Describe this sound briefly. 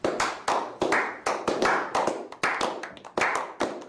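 A slow clap by a small group of men.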